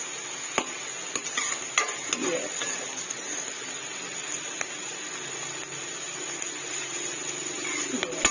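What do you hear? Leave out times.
Chopped green beans and onion sizzling in oil in a metal kadhai while a metal spoon stirs and scrapes them, with a steady frying hiss and occasional sharp clinks of the spoon against the pan.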